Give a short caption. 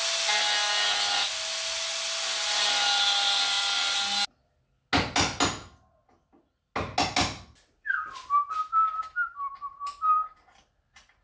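A handheld power tool runs steadily on the truck's cab, its motor pitch rising as it spins up and dipping briefly under load.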